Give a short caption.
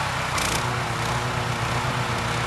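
John Deere 1032 two-stage snowblower, repowered with a 16 hp PowerMax engine, running under load as its auger and impeller throw wet, heavy snow out of the chute. A steady engine note sits under a rushing hiss.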